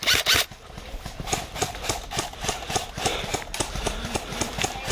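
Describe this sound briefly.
An airsoft gun fires close by.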